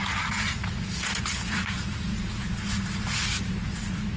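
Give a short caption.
Paper pages and tags of a handmade junk journal being handled and turned.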